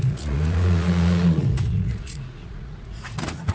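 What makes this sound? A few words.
vehicle engine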